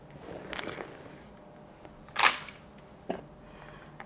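Hands loosening a root-bound philodendron's root ball in a chunky coco-chip and pumice mix: faint rustling of soil and roots, then one sharp crackle about two and a half seconds in and a small click near the end.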